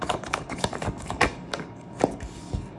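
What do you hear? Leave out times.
Tarot cards being shuffled and handled.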